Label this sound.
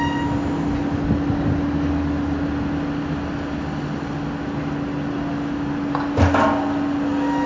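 crane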